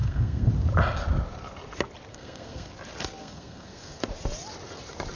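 Water splashing and sloshing for about two seconds as a hooked roach is drawn into a landing net at the water's edge, followed by a few light clicks and knocks.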